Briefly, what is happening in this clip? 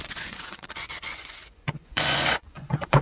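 Workshop sounds from restoring the rusty steel parts of a 1985 Tonka Mighty Cement Mixer, in short cut-together clips: rubbing and scraping on metal, separated by quiet gaps.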